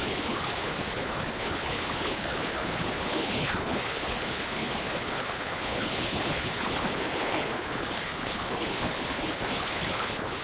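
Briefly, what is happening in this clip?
Airflow rushing over the onboard camera microphone of a 1/6 scale BAC IV model glider in flight.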